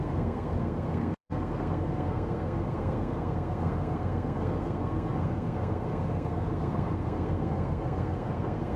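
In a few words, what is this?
ship engine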